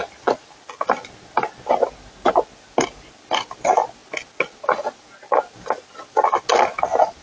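Mourning doves pecking seed off a feeder tray: irregular sharp taps of beaks striking the board, about two or three a second, loudest about six and a half seconds in.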